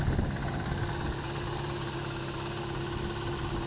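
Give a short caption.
Suzuki GSX-R 600 inline-four motorcycle engine in an off-road buggy idling steadily.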